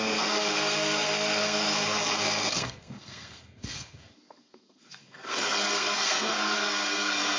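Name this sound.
drill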